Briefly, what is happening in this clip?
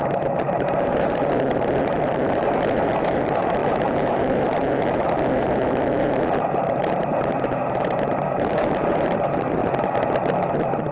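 Street stock race car's small-block Chevy V8 running steadily at moderate speed, heard from inside the car, with frequent rattling clicks.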